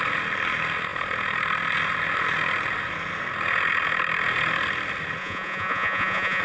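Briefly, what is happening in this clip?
Helicopter running overhead with a spacer cart slung beneath it on a long line.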